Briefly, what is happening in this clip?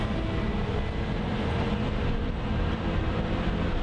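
Claas Lexion combine harvesters driving past on the road, their diesel engines running loudly and steadily, with the engine note shifting up and down in pitch as the machines go by.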